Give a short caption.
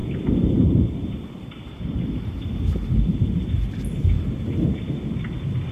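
Thunder in a rainstorm.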